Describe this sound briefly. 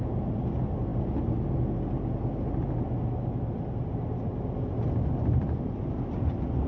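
Scania P 360 truck at cruising speed, heard from inside the cab: a steady low engine drone mixed with road and wind noise.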